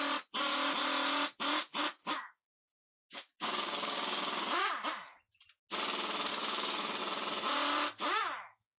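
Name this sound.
impact wrench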